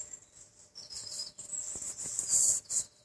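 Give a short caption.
Badger chewing apples: scattered sharp, high-pitched clicks and smacks.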